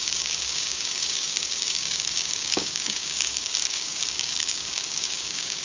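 Chicken breast pieces frying in oil in a pan: a steady sizzle with scattered crackling pops, and a short knock about three seconds in.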